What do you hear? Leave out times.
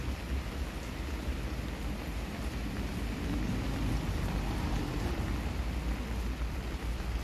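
Steady heavy rain falling and splashing on a wet concrete driveway and garden plants.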